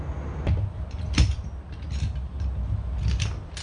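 Metal clinks and knocks as the steel frame of a hitch-mount bike carrier is handled and its arms unfolded: several sharp clacks, the loudest about one and a half seconds in, over a low steady rumble.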